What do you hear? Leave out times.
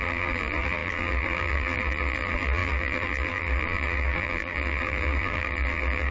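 Open-wheel dirt-track race car's engine running steadily at speed, heard on board from the cockpit, with a constant low rumble and no marked revving or lifting.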